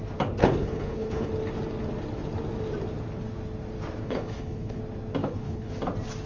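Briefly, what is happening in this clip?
Electric dough sheeter running with a steady motor hum as its rollers and conveyor belt roll out a sheet of tart dough. Several sharp clunks sound from the machine.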